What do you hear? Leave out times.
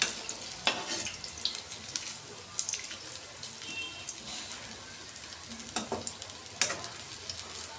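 Moong dal fritters frying in hot oil in a metal kadai: a steady sizzle with frequent crackles and pops. Now and then a perforated steel skimmer clinks and scrapes against the pan as the fritters are moved.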